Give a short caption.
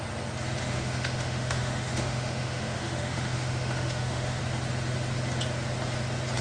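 A steady low hum, with a few faint soft ticks of boiled potato and jackfruit being squeezed and mixed by hand in a steel bowl.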